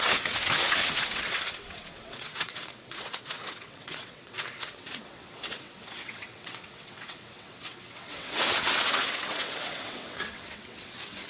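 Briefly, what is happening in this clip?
Food-stall handling sounds: metal tongs clicking and clattering and paper rustling as fried croquettes are picked up and piled on paper-lined trays.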